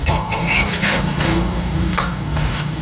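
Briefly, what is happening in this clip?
Metal spatula scraping and tapping on a flat griddle while parottas cook, over light sizzling of oil.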